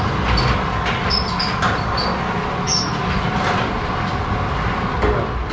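Sectional garage door closing under its electric opener in answer to the wireless keypad code. The opener's motor runs steadily while the door's rollers rattle along the steel tracks, with short high squeaks every half second or so.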